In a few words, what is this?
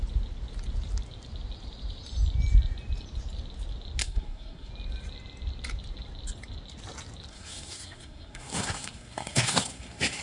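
rustling brush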